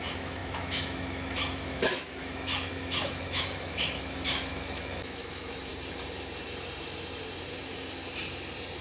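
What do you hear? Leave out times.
Workshop lathe running with a steady electric hum while a fan-rotor shaft is machined under coolant.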